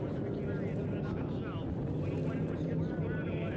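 Vintage racing hydroplane engines running steadily at speed, a continuous loud drone.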